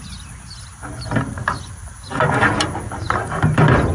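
Plastic stock tank float valve parts being handled and fitted together on a galvanized steel tank: a series of clicks and knocks, few at first and several in quick succession in the second half, as the float is lined up in its housing for the cotter key.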